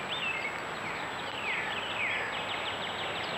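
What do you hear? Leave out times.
Songbirds calling outdoors: clusters of short, high, downward-sliding chirps come and go over a steady background hiss, picked up by a trail camera's microphone. A faint steady high-pitched tone runs underneath.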